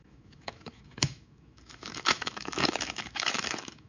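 A couple of light clicks, then about two seconds of crinkling and tearing from the foil wrapper of a trading-card pack as it is handled and ripped open.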